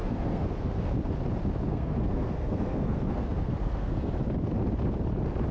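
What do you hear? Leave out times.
Steady wind buffeting the microphone over the rush of open sea water, a low, even noise without a break.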